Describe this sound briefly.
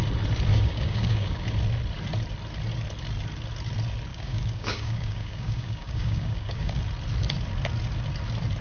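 Wind and road noise from a moving bicycle ride, a steady low rumble.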